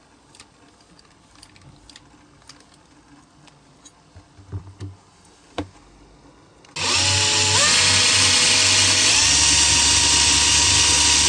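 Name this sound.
drill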